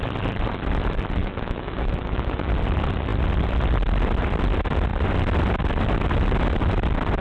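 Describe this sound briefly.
Loud, steady whirring of a small motor right at the microphone.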